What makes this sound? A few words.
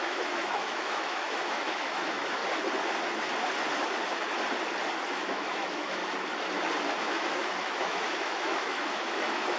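ambient noise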